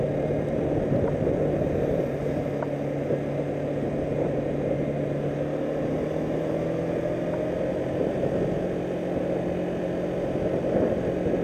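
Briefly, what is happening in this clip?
Motorcycle engine running at road speed.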